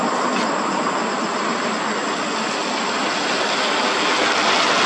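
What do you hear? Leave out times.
Road traffic going by.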